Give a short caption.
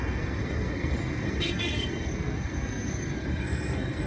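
Street traffic noise, a steady rumble.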